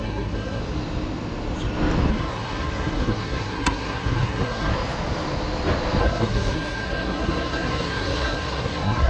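Steady low rumble of wind and running machinery high up on a tower crane, swelling and easing irregularly, with a faint steady hum underneath and a single light click about three and a half seconds in.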